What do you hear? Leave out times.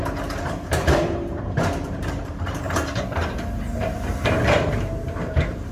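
Cat 320 hydraulic excavator running as it works its boom and bucket, with repeated sharp clanks and knocks.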